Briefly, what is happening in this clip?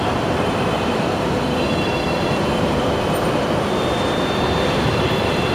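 Steady mechanical running noise: an even rumble and hiss with faint thin whining tones above it, unchanging throughout.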